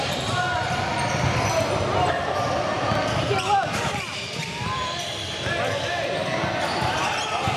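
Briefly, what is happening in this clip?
Basketball game sound on a hardwood gym court: a basketball bouncing, several short high sneaker squeaks, and players' and onlookers' voices calling out, echoing in the large hall.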